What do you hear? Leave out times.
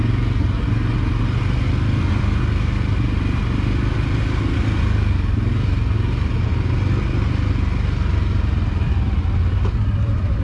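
ATV engine running continuously, its pitch rising and falling as the throttle changes.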